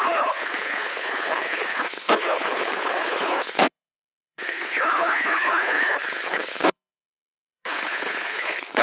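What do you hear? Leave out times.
Narrowband FM two-way radio traffic on 38.450 MHz played through an SDR receiver: six short transmissions.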